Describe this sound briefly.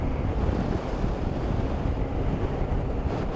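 Heavy wind rush over a helmet-mounted camera's microphone on a moving motorcycle, with the Yamaha Tracer 9 GT's 890 cc three-cylinder engine running steadily underneath.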